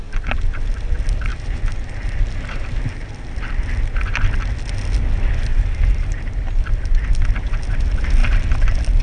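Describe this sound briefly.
Wind buffeting a body-worn camera's microphone as it moves down a ski run, with the hiss and scrape of skis over snow and a few sharp knocks.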